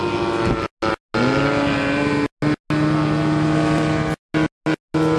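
Small radio-controlled model motor running steadily at a held pitch, the pitch dipping and climbing back about a second in. The sound cuts out completely several times for fractions of a second.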